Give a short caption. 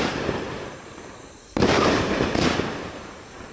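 Consumer fireworks cake, the 'Wild Wild Willows' 10-shot willow cake, firing its shots one after another.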